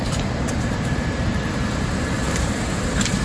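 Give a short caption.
Steady low rumble of outdoor background noise, with a few faint clicks and shuffling steps as a person moves around the parked machine.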